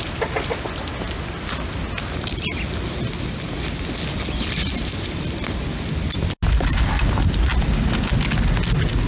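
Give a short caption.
Brown hens pecking at a heap of dead beetles and bugs on bare dirt: many quick, sharp pecking clicks, with soft clucking.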